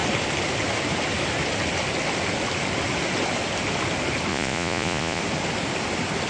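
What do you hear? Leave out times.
Steady rushing of river water.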